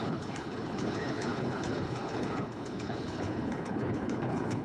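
Miniature train's passenger cars rolling along the track, a steady rumble with the wheels clattering and clicking over the rails.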